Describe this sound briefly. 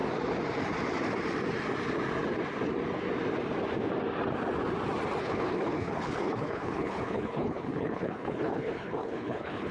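Motorway traffic going by, mixed with heavy wind rumble on the microphone; no clear engine note stands out.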